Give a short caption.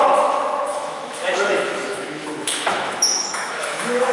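Indistinct voices talking.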